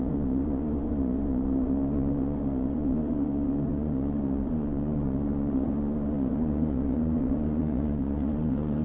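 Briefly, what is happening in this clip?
Kawasaki Ninja 400's parallel-twin engine through an Akrapovic carbon slip-on exhaust with the noise insert removed, heard from the rider's seat.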